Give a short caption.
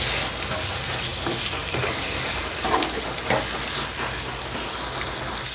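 Chicken livers and gizzards sizzling as they sauté in a nonstick wok, stirred with a wooden spatula that scrapes and knocks lightly against the pan a few times.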